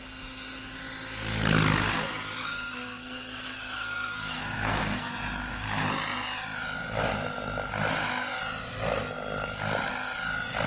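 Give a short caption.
SAB Goblin Kraken 700, an electric 700-size radio-controlled helicopter, in flight. The whine of its rotor and motor rises and falls in pitch again and again as it manoeuvres.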